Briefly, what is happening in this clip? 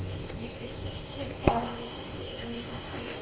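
Night insects, crickets among them, chirping in a steady, pulsing chorus.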